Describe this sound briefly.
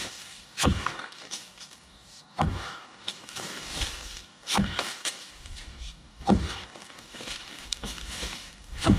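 Brades Tasmanian pattern axe chopping into a green sycamore (sycamore maple) log.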